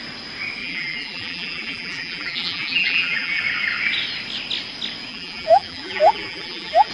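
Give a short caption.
Jungle nature ambience: many birds chirping and trilling over a steady high-pitched hum.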